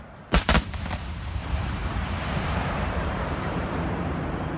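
Aerial fireworks shells bursting: two sharp bangs in quick succession about half a second in, a smaller one just after, then a steady rushing noise with a low rumble.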